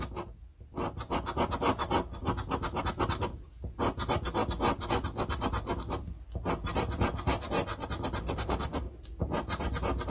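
A coin scraping the latex coating off a Monopoly Deluxe scratch card in quick back-and-forth strokes. The scratching comes in bursts broken by brief pauses about every three seconds.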